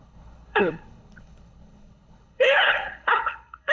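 A woman laughing in two short breathy bursts near the end, after a single spoken word.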